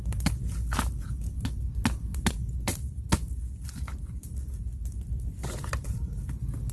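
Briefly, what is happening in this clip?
Small hatchet chopping a thin green stick against a log: many sharp, irregular knocks, with a steady low rumble underneath.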